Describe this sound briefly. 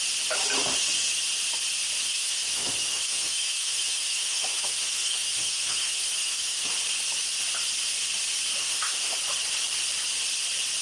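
Electric pressure cooker venting steam through its release valve in a steady, loud hiss: a quick pressure release, with the float pin not yet dropped. A few light clinks and knocks of dishes come now and then.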